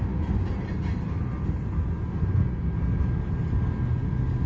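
Freight cars rolling past on the track: a steady low rumble of steel wheels on rail, with faint steady high tones above it.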